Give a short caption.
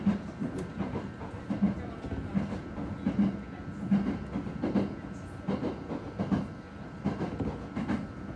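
Passenger train running at speed, heard from inside the car: a steady rumble with a continual series of wheel knocks over the rail joints, and a faint steady hum above.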